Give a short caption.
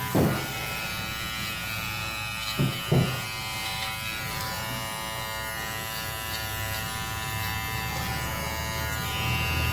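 Cordless pet finishing clipper running steadily as it trims the fur around a poodle's paw pads, with a few short clicks along the way.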